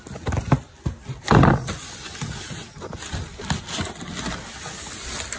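Handling noise: a few soft knocks and rustles, with one louder thump about a second in, then fainter rustling.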